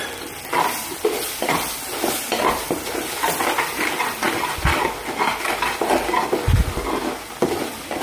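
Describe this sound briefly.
Wooden spatula stirring and scraping roasted gram flour and ghee in a stainless-steel pan.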